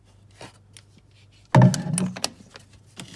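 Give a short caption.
Hand tools and metal parts being handled in a car's engine bay: irregular metallic clicks, knocks and scrapes with quiet gaps between.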